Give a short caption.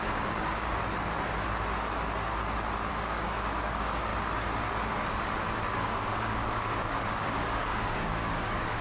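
Electric fan running steadily: an even rushing noise of moving air with a low motor hum underneath.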